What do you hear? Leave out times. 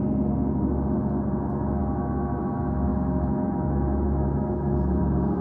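Several large gongs ringing together in a long, dense wash of overlapping tones, the low notes pulsing as they sustain.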